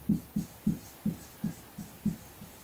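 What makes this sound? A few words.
marker pen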